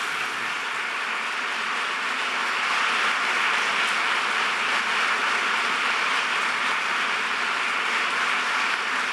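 A large audience applauding: dense, steady clapping that holds at an even level throughout.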